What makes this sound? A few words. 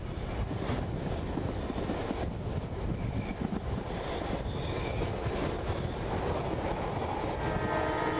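train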